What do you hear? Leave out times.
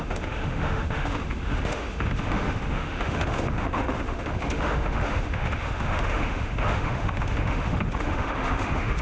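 Mountain bike descending a stony dirt trail at speed, heard through a rider-mounted camera: steady wind rush on the microphone over the rolling of the tyres on loose dirt and rock, with frequent short clicks and rattles from the bike.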